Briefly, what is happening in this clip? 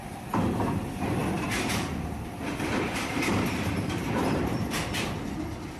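Car-carrier truck driving slowly over a ferry's steel loading ramp.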